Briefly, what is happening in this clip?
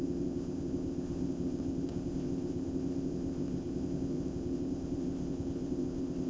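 Boeing 737-700 cabin noise on approach: its CFM56-7B jet engines and the rush of airflow heard from inside the cabin as a steady, dense rumble that does not change.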